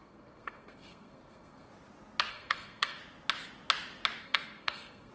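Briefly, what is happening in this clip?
Chalk writing on a chalkboard: a few scattered taps and strokes.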